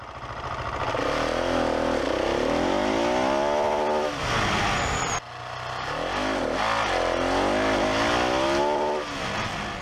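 Motorcycle engine under hard acceleration, its pitch climbing through the revs. It eases off about four and a half seconds in, cuts out briefly, then climbs again and falls away near the end.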